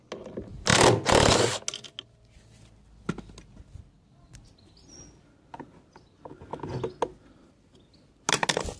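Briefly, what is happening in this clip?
Metal clinking and clattering of a 10 mm socket and bolts on a washing machine's drive-motor mounting: several short bursts.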